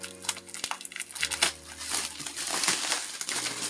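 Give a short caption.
Scissors cutting through black plastic wrap and packing tape on a cardboard parcel: dense crinkling and crunching of plastic and cardboard with many small snips and clicks.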